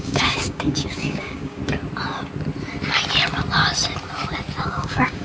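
A person whispering, starting a moment in.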